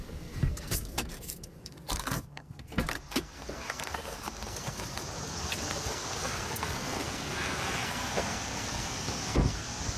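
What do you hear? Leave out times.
A car driving, heard from inside the cabin as a steady low road rumble.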